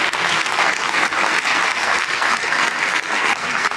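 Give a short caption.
Audience applauding. The clapping breaks out all at once and keeps on, steady and loud.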